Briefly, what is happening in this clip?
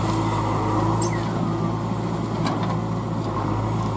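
JCB backhoe loader's diesel engine running steadily under digging load while the backhoe bucket scoops soil and dumps it into a tractor trolley.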